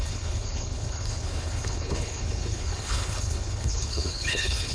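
Forest ambience: a steady high insect drone over a low rumble, with a sharp click just after the start and a quick run of falling chirps from an animal call about four and a half seconds in.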